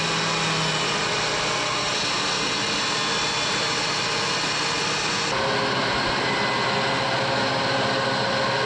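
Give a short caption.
Woodworking machines milling red oak boards, in several abruptly joined stretches.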